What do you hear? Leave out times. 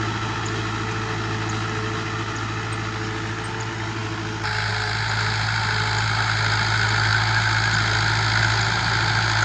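Fiat 640 tractor's diesel engine running as it pulls a disc harrow through a field, fading steadily as the tractor moves away.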